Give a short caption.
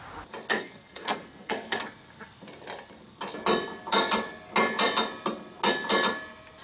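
Cordless drill running in several short bursts, mixed with metal clanks and knocks from work on the tractor's exhaust and sheet metal.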